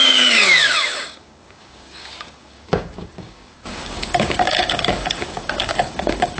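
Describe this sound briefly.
Electric hand mixer whipping heavy cream in a glass bowl.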